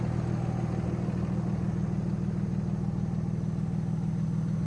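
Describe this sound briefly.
A 2006 Dodge Ram 3500's 5.9-litre Cummins inline-six turbodiesel idling steadily.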